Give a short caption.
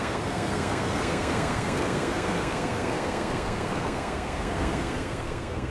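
Ocean surf breaking and washing against a rocky shoreline.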